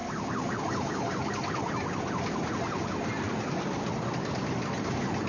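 Kiddie train ride running in a loud, echoing hall, with a quick warbling, siren-like sound repeating several times a second over a steady din.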